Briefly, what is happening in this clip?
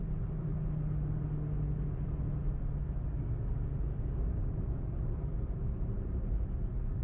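Suzuki Eeco's 1.2-litre four-cylinder petrol engine pulling the van along the road, its note steady over a constant low road rumble.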